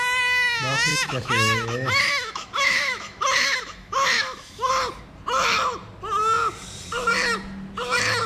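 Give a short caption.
Newborn baby crying.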